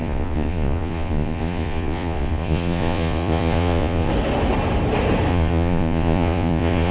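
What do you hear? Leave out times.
Express train coaches running at speed, heard from an open coach door.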